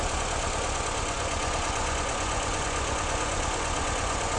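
1958 Porsche 356A's air-cooled flat-four engine idling steadily, its idle being trimmed down slightly while the twin Zenith carburetors are balanced.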